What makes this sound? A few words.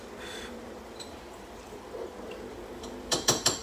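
cutlery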